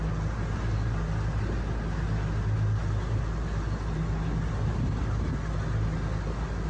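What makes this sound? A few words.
boat engine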